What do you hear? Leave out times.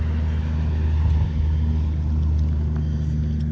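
Steady low engine hum.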